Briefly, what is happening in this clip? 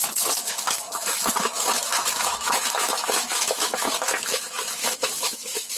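A rolled diamond painting canvas with its plastic cover film being rolled backward by hand to take out its curl, crinkling and crackling.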